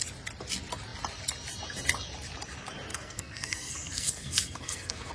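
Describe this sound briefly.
Golden snub-nosed monkeys eating chopped fruit and greens: scattered small crunches and clicks over a steady low rumble.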